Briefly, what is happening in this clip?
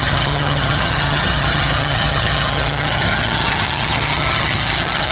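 Engine of a tracked rice-hauling carrier idling steadily.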